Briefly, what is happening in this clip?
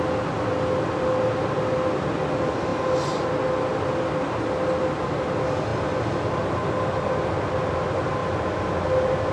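Touchless car-wash dryer blowers running up to speed, heard from inside the car.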